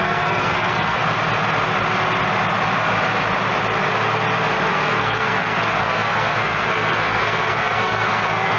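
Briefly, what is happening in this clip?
Two Massey Ferguson diesel tractors running steadily under heavy load as they pull a loaded sugarcane trolley.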